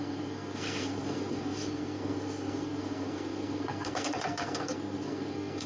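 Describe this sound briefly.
Steady hum of an industrial sewing machine's motor running idle, not stitching. Over it are scattered clicks and rustles as the cotton fabric and elastic are handled.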